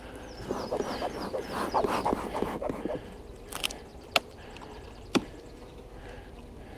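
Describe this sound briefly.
Wooden beehive frames and a hive tool being handled.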